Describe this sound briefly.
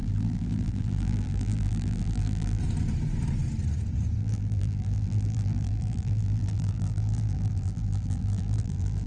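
A Pro Mod Mustang drag car's engine idling loud and steady with a low rumble.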